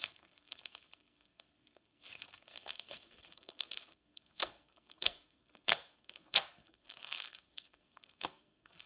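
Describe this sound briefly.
Cream cheese slime with white foam beads mixed in, squeezed, stretched and poked by hand: irregular crackling and popping, some pops sharp and some longer and smeared, with soft squishing between them.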